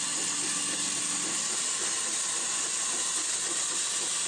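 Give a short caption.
1901 steam traction engine pulling a sled.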